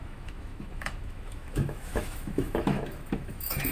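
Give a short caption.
Eating by hand from steel plates: soft chewing and the squish of rice being mixed with fingers.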